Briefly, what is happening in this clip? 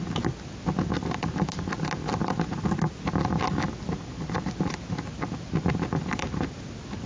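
Dwarf hamster gnawing a shelled peanut: many small, sharp crunching clicks at an irregular pace, sometimes in quick runs.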